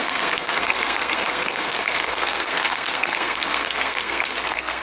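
Church congregation applauding, a dense patter of many hands clapping that begins to thin out near the end.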